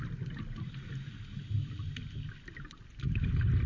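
Underwater sound picked up by a camera beneath the surface: a low rumbling water noise with faint scattered crackling clicks, growing markedly louder about three seconds in.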